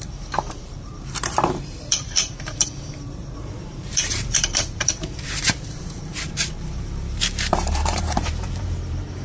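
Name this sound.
metal tools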